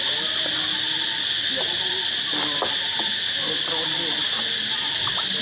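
Steady, high-pitched insect chorus that drones without a break, with a single sharp click about halfway through.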